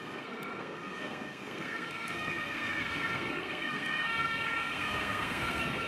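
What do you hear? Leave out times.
Two German two-tone emergency sirens (Martinshorn) on a Mercedes-Benz 1224 LF 16/12 fire engine and a VW T5 crew van, one of them a compressed-air horn, each alternating high and low out of step with the other over city traffic noise.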